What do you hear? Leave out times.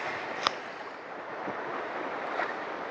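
Shallow stream running steadily over its bed.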